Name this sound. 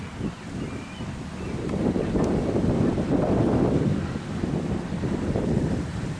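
wind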